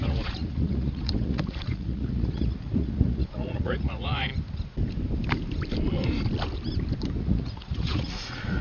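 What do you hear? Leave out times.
Wind buffeting a kayak-mounted camera microphone at sea, with water lapping against the kayak hull and occasional small knocks.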